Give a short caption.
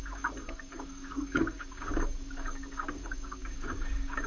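Small fishing boat on the water: waves slap and knock irregularly against the hull over a low rumble of wind on the microphone. A low steady hum, which shifts pitch now and then, runs underneath.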